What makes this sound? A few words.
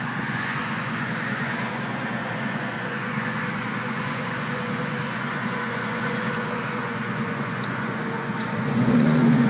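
car engine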